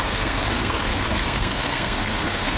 Xiaopingding, Tamsui River, New Taipei City - sound of the Stream
Frog calls, Stream, Sony PCM D50
3 June 2012, 07:37